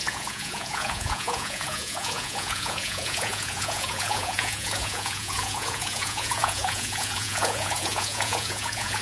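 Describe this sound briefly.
Small courtyard fountain jetting water into a tiled pool.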